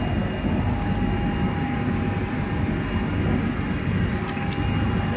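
Steady mechanical hum and rumble of background machinery, carrying a thin high tone and a fainter mid tone. A few faint clicks in the second half, as the plastic fan motor housing is handled.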